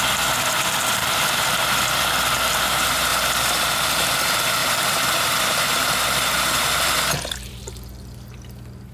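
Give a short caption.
Hot water running steadily from a sink tap into a plastic tub, filling it.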